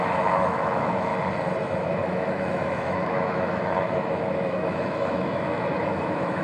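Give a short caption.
A Beechcraft King Air 200's twin PT6A turboprop engines at taxi power: a steady turbine whine and propeller drone.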